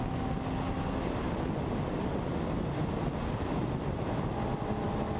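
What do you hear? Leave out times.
Steady wind rush on a helmet-mounted camera at highway speed, with the 2001 Yamaha R1's inline-four engine running underneath, its faint tone rising slowly in pitch a few times as the bike pulls through a gear.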